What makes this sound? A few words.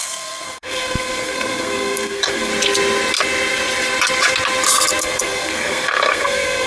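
miter saw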